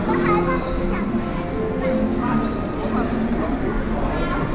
Xujiahui, Shanghai - soundwalk
Through the underground passage to the subway station, Voice message broadcasting station, In the subway station platform, Crowd, Binaural recording, Zoom H6+ Soundman OKM II
Shanghai, China